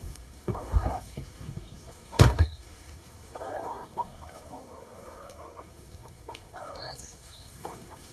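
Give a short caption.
Chickens clucking in short, wavering calls throughout, with several sharp knocks in between.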